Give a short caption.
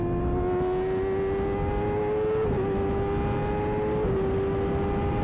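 Kawasaki ZX-10R inline-four engine of a Formula 1000 race car at speed, heard from the cockpit.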